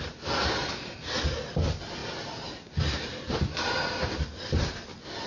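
Heavy breathing mixed with several dull thuds of trainers landing on a carpeted floor and stair during repeated squat jumps off the bottom step, the loudest landing about one and a half seconds in.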